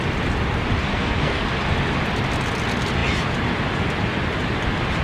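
Wind buffeting the microphone over the wash of breaking surf: a loud, steady rush of noise with no let-up.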